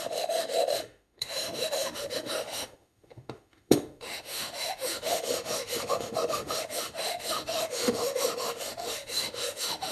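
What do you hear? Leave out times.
Quick back-and-forth scraping of a hand-held abrasive over a steel engine connecting rod, cleaning it up for primer.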